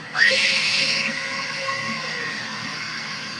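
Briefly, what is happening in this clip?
Electric drive motors and gearboxes of a Dagu RP5 tracked robot chassis whining as it drives under touchscreen control.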